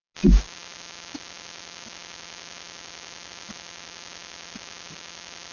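A single loud low thump about half a second in, then a steady faint hum and hiss with a few soft clicks, which cuts off suddenly near the end.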